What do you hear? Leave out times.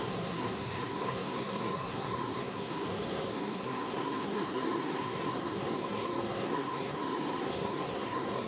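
Cessna 172 Skyhawk's piston engine and propeller droning steadily in flight, heard from inside the cockpit, with a constant pitch and a rushing airflow noise over it.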